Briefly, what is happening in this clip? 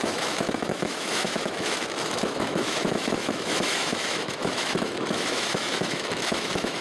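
Fireworks going off in rapid succession: a dense, unbroken crackle of small reports.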